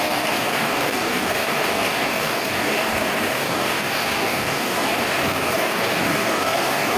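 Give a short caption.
Heavy rain falling steadily onto pond water, an even hiss of drops on the surface.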